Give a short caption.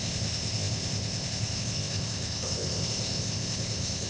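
Electric motor of a Timken-type oil friction test machine running steadily, a loud even hum with a hiss above it.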